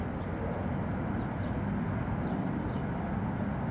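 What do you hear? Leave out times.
EMD SD60M diesel-electric locomotive's 16-cylinder 710 two-stroke diesel engine idling, a deep steady drone.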